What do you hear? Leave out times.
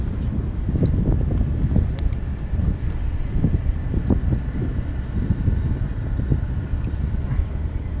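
Wind rushing over the microphone.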